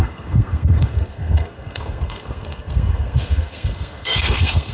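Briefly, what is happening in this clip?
Dog chewing and crunching rib and chicken bones close to the microphone.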